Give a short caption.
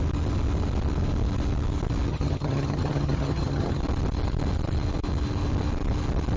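Yamaha Fazer 250's single-cylinder engine running steadily at high revs near its top speed, about 130–145 km/h, with heavy wind rush over the microphone.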